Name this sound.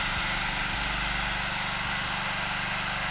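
engine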